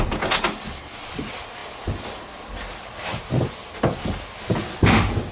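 Wooden interior door being opened, with a few soft clicks and thumps, then one sharp thud about four and a half seconds in.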